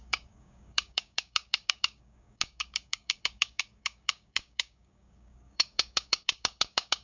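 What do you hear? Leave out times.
Small mallet tapping tight trigger group pins into a Ruger 10/22 receiver.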